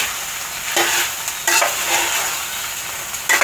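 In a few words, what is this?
spoon stirring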